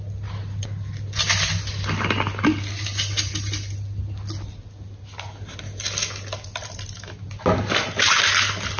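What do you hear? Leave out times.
Plastic containers of sequins and glitter being handled, opened and shaken out over a glass dish of slime: irregular bursts of rattling and clicking.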